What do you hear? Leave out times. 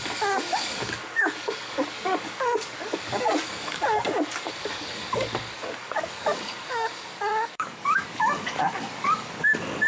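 Newborn golden retriever puppies squeaking and whimpering while they nurse.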